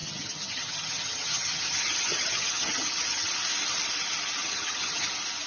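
Water poured into a hot pan of frying onion, tomato and spice paste, the oil sizzling and hissing hard as the water hits, strongest about one and a half seconds in and easing off near the end.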